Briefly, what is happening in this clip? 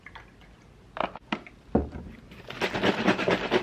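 Milk cartons handled at a table.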